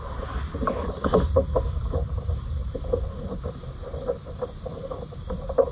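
A cricket chirping steadily in an even, repeating pulse, with light clicks and taps of small parts being handled and taken off. The sharpest taps come about one and a half seconds in and near the end.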